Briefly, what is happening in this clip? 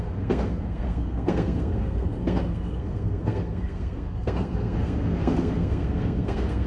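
JR West 521-series electric train running steadily at speed, heard from inside its cab: a continuous low rumble and hum, with frequent clicks from the wheels over the rails.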